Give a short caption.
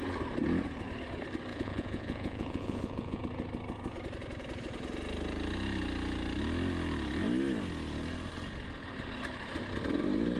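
Husqvarna TE300i two-stroke single-cylinder dirt bike engine, ridden on a trail, its pitch rising and falling again and again as the throttle is opened and closed.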